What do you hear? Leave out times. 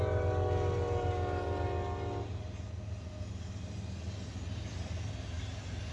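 Diesel freight locomotive horn sounds two blasts.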